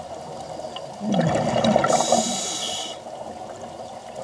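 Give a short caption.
Scuba diver breathing through a regulator underwater.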